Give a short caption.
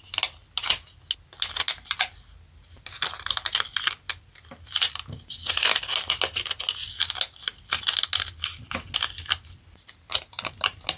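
Paper stickers, including a sheet of small round dot stickers, being peeled off their backing and handled: irregular crackly peeling and crinkling of the backing paper, with many short clicks.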